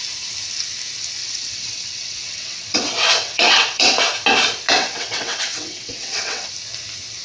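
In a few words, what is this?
frying oil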